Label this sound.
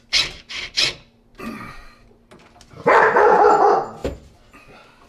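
dog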